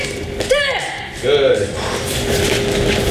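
Short voiced shouts, three times roughly a second apart, each rising and falling in pitch, with a sharp thud about half a second in, from people doing martial-arts jump kicks on training mats.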